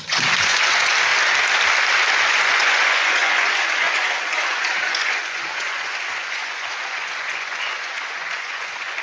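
Audience applauding, starting about half a second in, loudest at first and slowly dying away.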